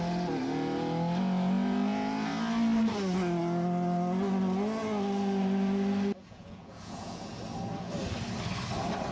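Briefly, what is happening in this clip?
Rally car engine at full throttle on a gravel stage, revving hard, its pitch climbing and dropping through gear changes.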